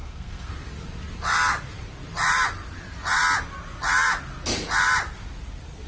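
A crow cawing five times, harsh calls just under a second apart, starting about a second in.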